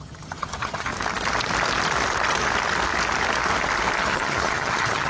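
Crowd applauding, building up over the first couple of seconds and then holding steady.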